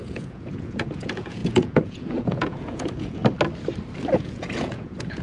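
Irregular clicks and knocks of a landing net's frame and mesh being handled against a kayak, with a few sharper knocks about one and a half and three and a half seconds in.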